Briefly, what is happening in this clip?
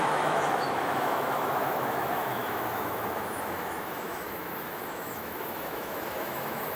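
Freight train of loaded hopper cars rolling past: steady wheel-and-rail rumble with faint high wheel squeals.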